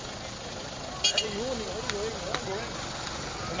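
A Toyota SUV's engine running at low speed with steady street rumble, people's voices calling out over it, and a quick run of sharp clicks about a second in.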